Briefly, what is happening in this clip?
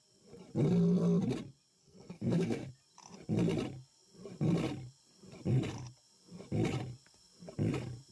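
Male African lion roaring.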